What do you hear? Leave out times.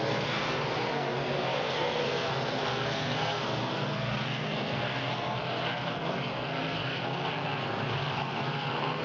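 Several dirt-track race car engines running hard at racing speed, a steady loud drone whose pitch keeps rising and falling.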